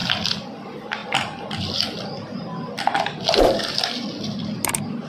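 Chunks of ice handled in a steel pot and dropped into a steel bowl of milk and 7-Up soda: a series of irregular clinks and knocks of ice on steel, the loudest a little before three and a half seconds in.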